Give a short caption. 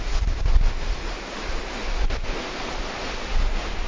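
Wind buffeting the microphone over the steady rush of rough sea, with white water churning along a cruise ship's hull. The gusts come through as an uneven low rumble.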